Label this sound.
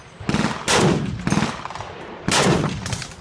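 rifle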